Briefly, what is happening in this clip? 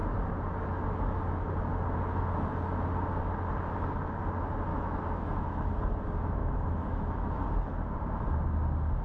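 BMW M5 E61's 5.0-litre V10 exhaust through its standard rear silencers, running at low revs with a steady low drone while the car is driven along.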